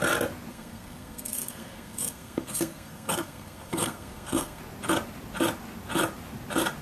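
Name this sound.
scissors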